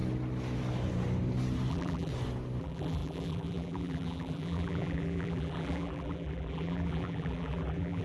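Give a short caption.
A small motorboat's engine running at a steady speed, with a constant hum under the rush of water and wind.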